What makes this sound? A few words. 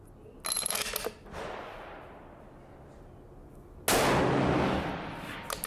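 rifle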